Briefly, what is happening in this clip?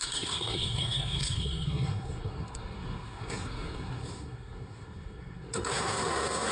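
Industrial lockstitch sewing machine running.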